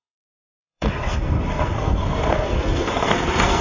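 Silence for about a second, then skateboard wheels rolling over rough asphalt: a steady, loud, low rumble.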